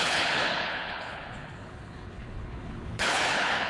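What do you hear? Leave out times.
Gunshots, each with a long echoing tail.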